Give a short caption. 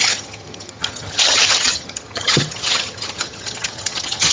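Brown packing tape and paper wrapping being peeled and torn off a parcel, crinkling in irregular rustles and rips.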